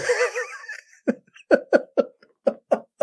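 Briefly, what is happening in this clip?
A man laughing: a drawn-out, wavering laugh.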